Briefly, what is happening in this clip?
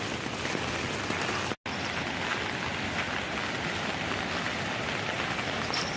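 Steady rain falling close by, a dense patter of drops.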